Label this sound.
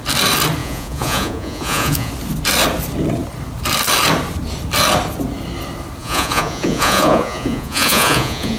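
thread tap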